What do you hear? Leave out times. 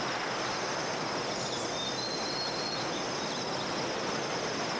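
Tropical dawn ambience.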